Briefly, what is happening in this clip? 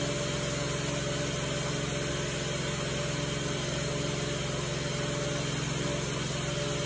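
Steady engine-like drone of carpet and tile cleaning extraction equipment running.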